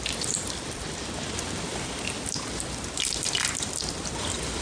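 Water from a plastic measuring jug pattering onto a sphagnum-moss-topped potted plant. Much of it drips and splashes onto the wooden shelf in a run of short irregular splats, busiest about three seconds in.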